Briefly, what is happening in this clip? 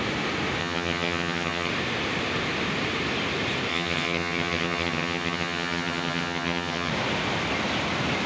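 Water rushing through the open spillway gates of the Khandong dam, released to ease flooding after heavy rain. It makes a steady, unbroken roar of white water.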